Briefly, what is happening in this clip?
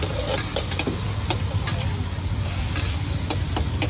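Metal spatula clanking and scraping against a wok in quick, irregular strikes as meat is stir-fried, over the steady low rumble of the gas wok burner.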